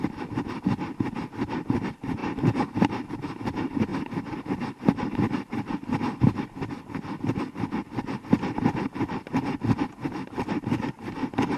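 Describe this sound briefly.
Continuous rumbling noise from a YI 4K+ action camera's own microphone carried on a run, the mic jostled and buffeted with every stride, flickering rapidly in loudness.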